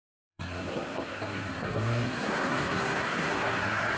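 Jeep Gladiator Mojave pickup's engine running under way, with wind and tyre noise; it starts abruptly under half a second in and the engine note shifts up and down in pitch.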